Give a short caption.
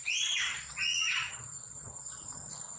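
Infant long-tailed macaque crying.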